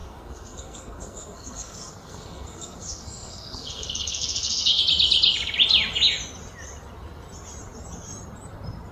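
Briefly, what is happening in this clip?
Wild birds calling.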